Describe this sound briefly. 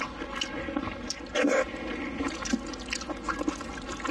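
Mouth sounds of eating hot dry noodles and eel: steady wet chewing and lip smacks, with about seven louder slurps of noodles spread through.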